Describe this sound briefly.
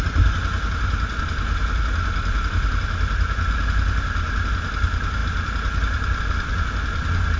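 Can-Am 1000 XT ATV engine idling steadily, a low even rumble with a constant high-pitched whine over it.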